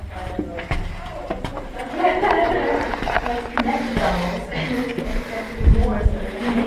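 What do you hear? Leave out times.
Indistinct voices of people in narrow stone tunnels, with footsteps and scattered clicks and knocks.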